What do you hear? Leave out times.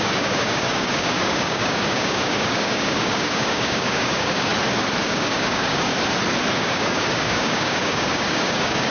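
Glacier-fed waterfall plunging and churning through a narrow rock chasm inside a cave: a loud, steady rush of water.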